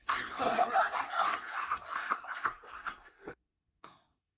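A person laughing in quick, choppy bursts for about three seconds, then stopping abruptly.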